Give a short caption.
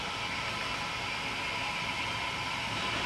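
Steam locomotive giving off a steady hiss with a few held whistling tones, growing gradually louder.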